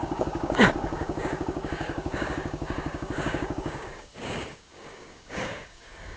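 Yamaha WR250X's single-cylinder engine idling with a fast, even pulse, then cutting out about three and a half seconds in. After that comes the rider's heavy breathing, about one breath a second, winded from a hard off-road climb.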